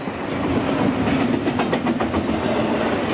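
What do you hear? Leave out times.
Double-stack intermodal container cars rolling past: a steady rumble of steel wheels on the rails, with the clacking of wheels over the rail joints.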